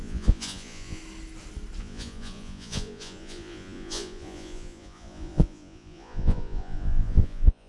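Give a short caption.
Irregular knocks and low thumps, with faint voices in the background.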